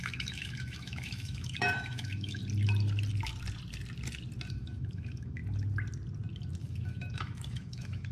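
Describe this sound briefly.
Water poured from a stainless steel saucepan into a glass bowl of gelatin sheets, splashing and dripping.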